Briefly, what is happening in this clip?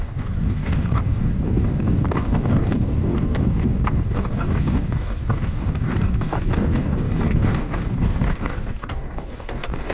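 Giant Reign full-suspension mountain bike descending a rocky dirt trail: tyres rolling over rocks and roots, with frequent rattles and knocks from the bike.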